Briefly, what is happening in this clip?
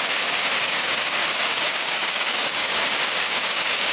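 Dudhsagar Falls, a large waterfall, rushing down over rock: a steady, loud hiss of falling water.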